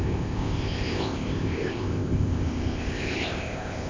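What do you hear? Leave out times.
Road traffic passing close by: motorcycles and cars going by one after another in several swells.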